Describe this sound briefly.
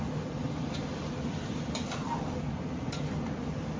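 Chicken masala cooking in an aluminium pot on a gas stove after water has been added: a steady hiss.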